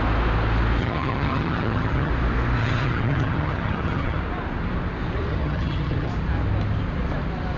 Central Area, Cluj-Napoca, Rumänien - Cluj, taxi stand, street traffic and passengers
On the street at a taxi stand. The sounds of passing by traffic, parking and going taxi's and passengers walking and talking.
international city scapes - topographic field recordings and social ambiences
17 November 2012, 13:00